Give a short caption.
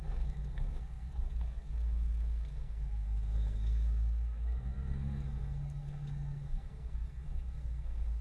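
Inside the cab of a 2007 Dodge Ram 2500 with its 5.9-litre Cummins turbo-diesel straight-six: a deep steady drone.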